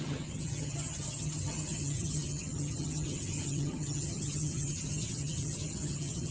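Steady low mechanical rumble with a faint hum, as of workshop machinery running.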